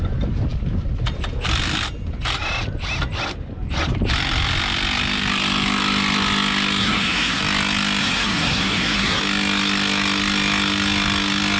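Cordless impact driver on a UTV's wheel and race jack: several short rattling bursts in the first four seconds as it works the lug nuts. From about five seconds in it runs without a break, a steady whine over a hiss, as it drives the F-O-A Race Jack's screw.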